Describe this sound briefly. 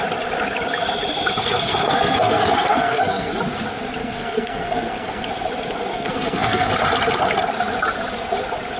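Scuba divers breathing through demand regulators underwater.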